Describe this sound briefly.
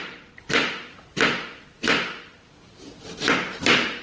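Kitchen knife chopping strawberries on a cutting board.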